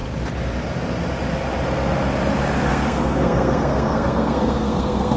Soundscapes > Urban
voice 14-11-2025 8 car
Car, vehicle